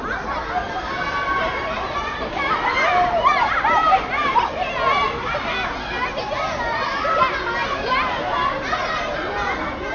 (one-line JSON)
{"title": "St. Mary Abbots Gardens, Drayson Mews, Kensington, London, UK - St. Mary Abbots Gardens school playground", "date": "2019-05-07 13:27:00", "description": "Lunch in the park next to a school playground", "latitude": "51.50", "longitude": "-0.19", "altitude": "20", "timezone": "Europe/London"}